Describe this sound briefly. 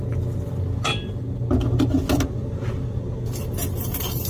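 Boiling water hitting hot fused sulfur and potash (liver of sulfur) in a small stainless steel pot.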